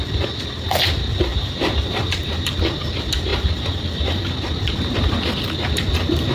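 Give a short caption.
A person chewing and crunching raw cucumber and lettuce close to the microphone: a steady stream of small crisp crunches and wet mouth sounds.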